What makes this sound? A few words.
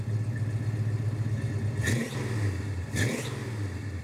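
car engine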